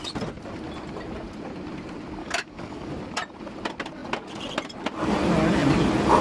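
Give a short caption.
Metal shaper running, its ram stroking back and forth as a high-speed steel tool planes gear-rack teeth into a steel drill-press quill sleeve.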